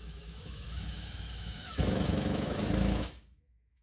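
Cordless drill driving a galvanized cement board screw through Wonderboard cement board into the plywood subfloor. The drill runs for about two seconds, turns much louder for about a second, then stops suddenly.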